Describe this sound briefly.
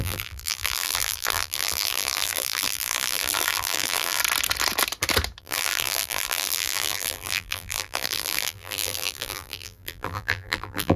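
A toy blind-bag package being opened by hand: the crinkly pink foil bag and its plastic capsule rustling and tearing in bursts with short pauses.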